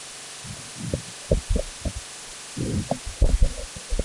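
A few dull, low thumps and knocks at irregular moments, the loudest pair about three and a half seconds in.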